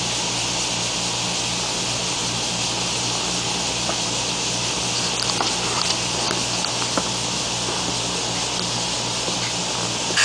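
Steady hiss of room tone or recorder noise. A few faint clicks come about halfway through, and a sharper click comes near the end.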